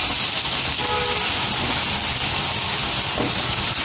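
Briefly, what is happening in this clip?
Ground spice masala frying in hot oil in a non-stick wok: a steady crackling sizzle, with the silicone spatula stirring through it.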